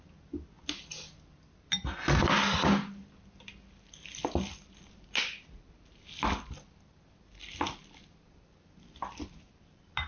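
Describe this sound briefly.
Large hydrogel water beads being pressed through a wire-grid dicer and the diced gel squashed by hand.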